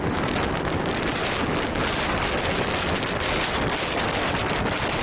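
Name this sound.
wind noise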